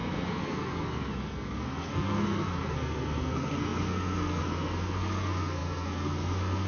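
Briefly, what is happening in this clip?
Heavy Tata tipper trucks' diesel engines working as the trucks pull through deep mud.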